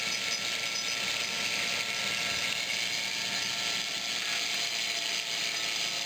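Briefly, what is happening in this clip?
Homemade generator rig spinning at steady speed: a continuous mechanical whir with several whining tones that drift slowly in pitch.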